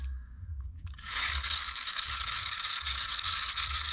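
Pull-back motor of a toy hot rod car whirring steadily, starting about a second in, after being wound by pulling the car backwards.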